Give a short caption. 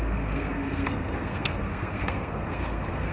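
Hands folding and shaping a ball of soft yeast dough: faint sticky squishing with scattered small clicks and ticks over a low, steady room rumble.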